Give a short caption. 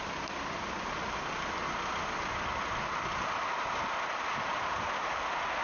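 Electric-hauled freight train approaching on the line, a steady rushing rumble growing gradually louder.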